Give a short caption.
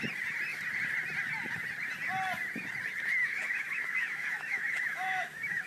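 A huge flock of domestic geese honking all at once: a steady, unbroken mass of overlapping calls with no pauses.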